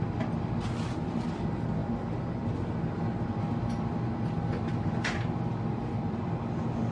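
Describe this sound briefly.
Steady hum and rumble with a faint steady tone.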